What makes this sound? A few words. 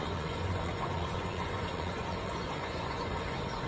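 room noise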